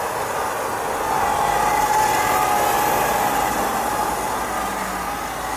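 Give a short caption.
Micro FPV racing quadcopter's brushless motors and propellers whining in flight, the pitch wavering up and down, over a steady hiss of rushing air.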